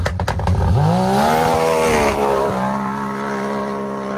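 Can-Am Maverick X3 side-by-side accelerating hard away on a gravel road, its turbocharged three-cylinder engine running strong. A few sharp cracks at the start, then the engine note rises through a gear, drops at a shift a little over two seconds in, and settles into a steadier note that fades as the machine pulls away.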